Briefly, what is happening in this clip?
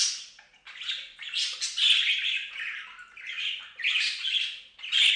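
Budgerigars chattering: a near-continuous stream of warbling chirps and squawks in quick bursts, broken by a few short pauses.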